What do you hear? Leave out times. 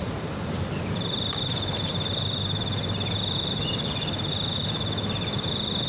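An insect trilling steadily at a high pitch, breaking off briefly a few times, over a low background hum.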